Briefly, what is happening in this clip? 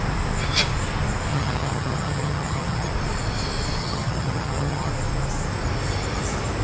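Crickets chirping steadily in a garden, a continuous high-pitched drone.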